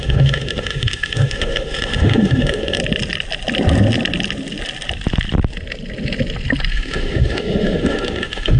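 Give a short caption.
Water gurgling and sloshing around a snorkeller's camera, with scattered faint clicks.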